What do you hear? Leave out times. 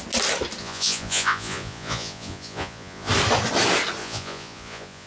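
Cardboard box and polystyrene packing rustling, scraping and knocking while a heavy case is worked out of its box.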